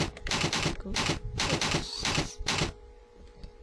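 Computer keyboard being typed on: about a dozen sharp key clacks at an uneven pace over the first three seconds, then the typing stops. A faint steady hum runs underneath.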